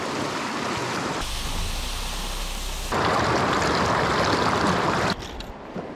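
Rushing water of a shallow river riffle pouring over rocks. It is heard in a few abrupt cuts and is loudest in the middle, then drops away suddenly about a second before the end to a quieter flow with a few faint clicks.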